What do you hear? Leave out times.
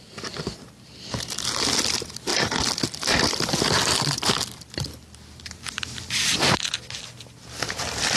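A padded mailer being torn open and its contents handled: dense crinkling and tearing of paper and plastic packaging.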